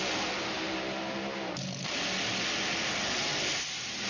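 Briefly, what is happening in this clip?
A Ferrari Testarossa's flat-twelve accelerating hard toward and past.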